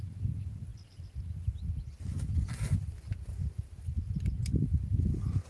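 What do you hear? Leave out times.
Outdoor ambience.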